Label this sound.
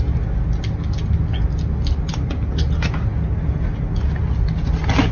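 shrimp shell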